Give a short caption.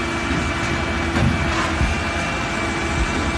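Concrete pump trucks' diesel engines running steadily: a low rumble with a constant hum and a thin high whine, broken by a few short knocks.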